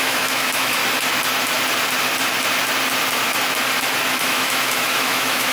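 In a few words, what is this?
push button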